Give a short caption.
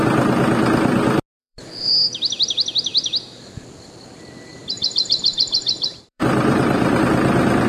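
A tractor engine running steadily.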